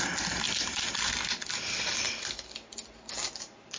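Foil wrapper of a Pokémon card booster pack crinkling and tearing as it is opened, busiest in the first two seconds, then a few light clicks of the cards being handled.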